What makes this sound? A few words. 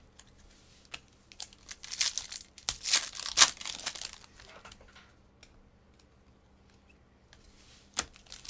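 card pack wrapper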